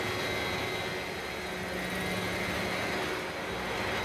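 Large radio-controlled scale model helicopter running with its rotors spinning, lifting off and hovering. The sound is steady and unbroken, with a high-pitched tone over the rotor noise.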